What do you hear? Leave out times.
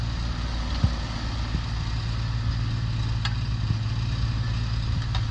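JCB 8014 mini excavator's diesel engine running steadily while the boom, arm and bucket are worked.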